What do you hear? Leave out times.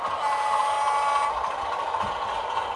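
Sound-fitted OO-gauge Heljan Class 33 model diesel locomotive's sound decoder playing diesel engine running sound through its small speaker, slowly getting louder.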